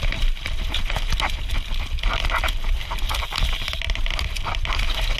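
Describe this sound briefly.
Mountain bike ridden fast down a rough forest dirt trail, heard from a helmet camera: a constant dense rattle and clatter from the bike over the bumpy ground, with tyres crunching on dirt over a heavy low rumble.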